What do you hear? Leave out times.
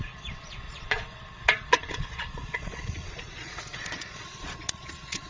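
Cast net being handled over a metal bucket while the catch is picked out: scattered sharp clicks and taps at uneven times, with some rustling of the wet mesh.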